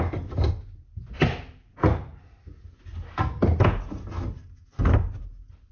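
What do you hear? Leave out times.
Wooden door-frame rails and stiles and a bar clamp being handled on a plywood workbench.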